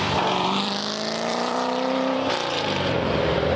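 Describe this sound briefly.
Performance cars accelerating hard past one after another, among them a Ford Focus RS and a C7 Corvette. Their engines rev up, the pitch climbing and dropping with each shift, in a string of short cuts.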